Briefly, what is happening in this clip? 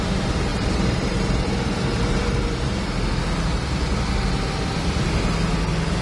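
426 Max Wedge V8 of a 1963 Dodge Polara running at a steady cruise, heard from inside the cabin with road and tyre noise.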